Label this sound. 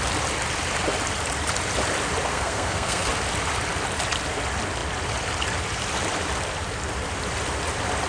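ocean waves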